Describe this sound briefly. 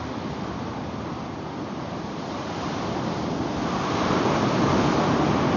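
Ocean waves breaking on the shore in a steady rush.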